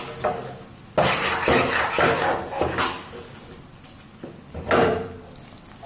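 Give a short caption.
Hot Mysore pak mixture being tipped from a steel pan into a greased steel plate and scraped out with a metal ladle.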